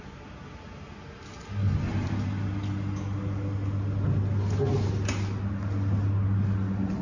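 Hydraulic elevator's pump motor starting up about two seconds in and running with a steady low hum, with a couple of light clicks midway.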